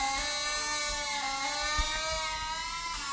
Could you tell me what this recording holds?
A horroble door creak in a large corridor.